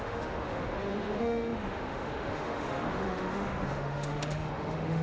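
Motor vehicle engine hum over a steady rush of traffic noise; a deeper engine tone comes in about three seconds in and grows a little louder.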